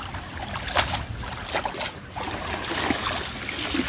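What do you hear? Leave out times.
Irregular splashing of water as a small cast net is gathered in shallow river water and hauled up, water pouring and dripping off the mesh as it comes out.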